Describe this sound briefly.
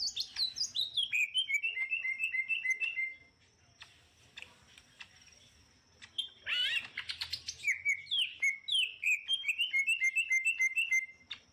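Caged greater green leafbirds (cucak ijo) singing loudly in about five bouts. Each bout opens with a falling note and runs into a fast string of repeated notes.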